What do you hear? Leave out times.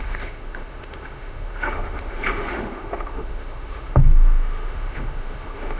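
Sea water splashing and slapping against a kayak's hull as it is paddled through choppy water, with paddle-blade strokes. It gets louder.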